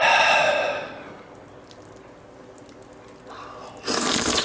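A person slurping a mouthful of bibim-myeon (cold spicy mixed noodles) with fried egg, a short loud slurp near the end. It is preceded by a loud breathy sound in the first second.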